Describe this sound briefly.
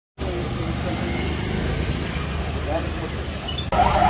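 Outdoor street noise with a steady low hum.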